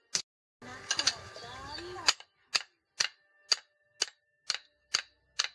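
Hand hammer striking a steel machete blade: sharp metallic clanks, each followed by a brief ringing tone, settling in the second half into a steady beat of about two strikes a second.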